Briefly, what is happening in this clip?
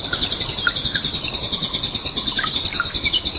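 Common nightingale singing: long, dense, high rattling trills alternate with short bursts of rapidly repeated notes. A steady high-pitched tone runs underneath.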